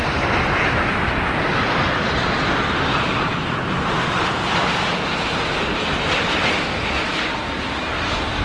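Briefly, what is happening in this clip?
Jet airliner's engines: a loud, continuous rumble.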